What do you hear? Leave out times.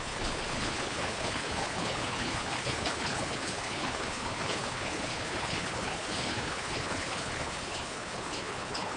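Whitewater rushing down a cascade over granite ledges.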